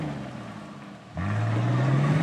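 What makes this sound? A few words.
car engine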